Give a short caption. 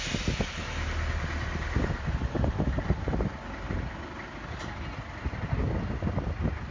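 Southend Pier Railway train running in along the pier track, its steady rumble growing louder as it draws alongside.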